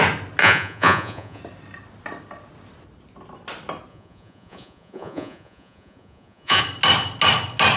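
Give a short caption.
Hammer blows on metal, knocking cylinder sleeves out of a Cockshutt 40 tractor's six-cylinder engine block.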